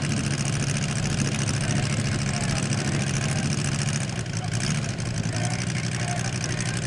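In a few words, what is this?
model aircraft engine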